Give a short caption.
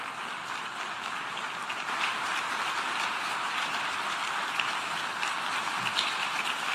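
A large audience of delegates applauding in a standing ovation.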